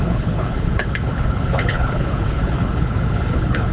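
An engine running steadily at idle as a low hum, with a thin steady whine above it and a few sharp clicks and clacks, two pairs in the first two seconds.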